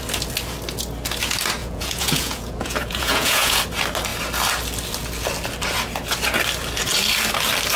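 A cardboard vinyl-record mailer being handled while its packing tape is picked at and peeled off: a run of crackling, scraping and tearing noises with small clicks, loudest in a stretch in the middle and again near the end.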